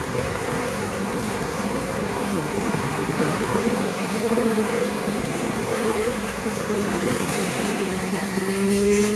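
Honeybees buzzing in numbers at a busy hive entrance: a steady hum, with the pitch shifting and gliding as single bees fly close past.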